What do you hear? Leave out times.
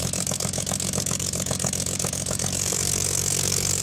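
Austro-Daimler straight-six aero engine and propeller of an Albatros D.III replica running steadily on the ground.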